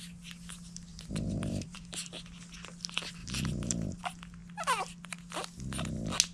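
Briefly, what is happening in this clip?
Newborn French bulldog puppies nursing.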